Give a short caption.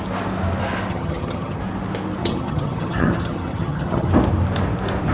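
Gloved hands working tools and fittings on a bare engine: scattered clicks and light metallic knocks at irregular intervals, over a faint steady hum.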